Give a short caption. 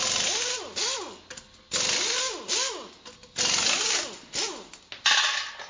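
Harsh tool and metal-working noise while a snap ring is being worked out of a dirt bike wheel hub. It comes in a string of short segments that start and stop abruptly, each with quick warbling pitch sweeps through it.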